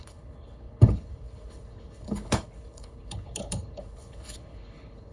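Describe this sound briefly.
Parts and tools being handled on a workbench.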